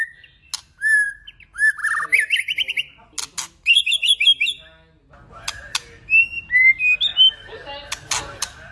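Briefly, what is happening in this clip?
White-rumped shama singing.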